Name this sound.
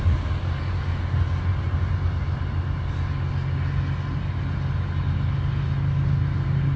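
engine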